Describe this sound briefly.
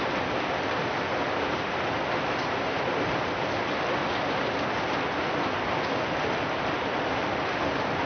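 Steady rain falling on corrugated metal roofs, an even hiss.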